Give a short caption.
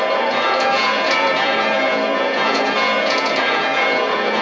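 A ring of church bells (tenor 8-3-3 cwt) being rung down in peal: the bells strike one after another in continuous, steady rounds as they are lowered together, heard from the ringing chamber below.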